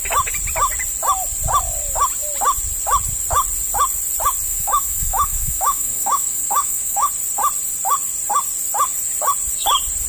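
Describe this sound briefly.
White-breasted waterhen call played on a lure speaker.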